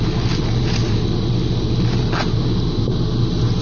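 Thin plastic bags and wrapping rustling and crinkling faintly as hands open them, with a few light crackles over a steady low background hum.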